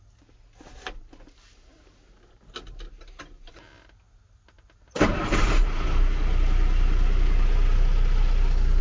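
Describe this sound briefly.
Scattered clicks and knocks as someone gets into the truck's cab.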